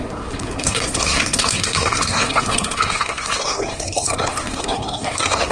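Hot water poured in a thin stream from a glass electric kettle, splashing and dripping over a small 3D-printed plastic piece into a stainless steel pot; the splashing grows denser about half a second in.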